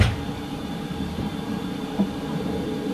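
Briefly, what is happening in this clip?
Running noise heard inside a 24-series sleeper passenger car at speed: a steady rumble and hum, with a few sharp knocks and repeated low thumps from the wheels over the track.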